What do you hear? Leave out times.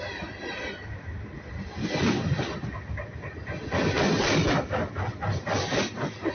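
Freight train cars rolling directly overhead, heard from between the rails: steel wheels rumbling and clattering on the track.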